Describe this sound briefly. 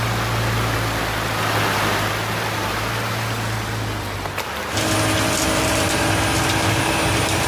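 Steady outdoor rushing noise with a low hum like a running engine.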